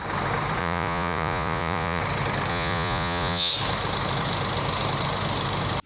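A vehicle engine idling steadily, with a short loud hiss about three and a half seconds in. The sound cuts off suddenly near the end.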